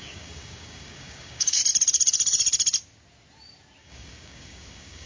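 A pelatuk sampit, a small spotted woodpecker, giving its 'tembakan' call: one rapid, high-pitched rattling trill lasting about a second and a half.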